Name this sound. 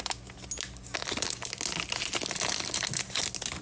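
plastic bag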